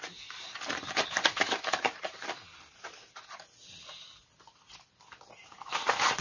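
Crackling and rustling of packaging as a cardboard game box is handled and opened by hand, with a louder rustle near the end.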